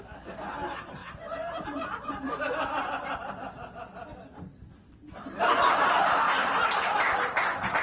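Theatre audience laughing. The laughter dips briefly about four seconds in, then comes back louder.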